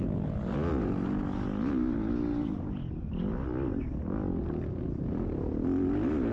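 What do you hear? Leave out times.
Motocross dirt bike engine revving hard, its pitch climbing and falling again and again as the rider twists the throttle and backs off.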